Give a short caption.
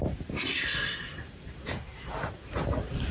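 Near quiet: faint room tone.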